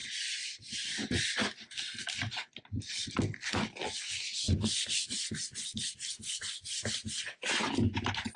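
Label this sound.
paper rubbing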